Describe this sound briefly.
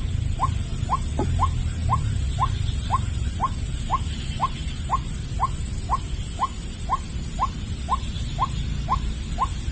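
White-breasted waterhen call.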